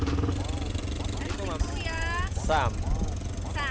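Small four-wheeler engine idling with a steady low hum, its even tones fading about half a second in, with a woman's short "oh" exclamations over it.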